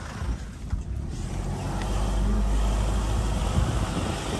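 Vehicle driving on a rough dirt track: a low engine and tyre rumble that grows louder about two seconds in, with a few knocks from the uneven ground.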